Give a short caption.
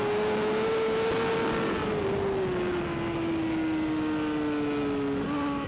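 BMW S1000RR's inline-four engine running at high revs under a steady rush of wind noise.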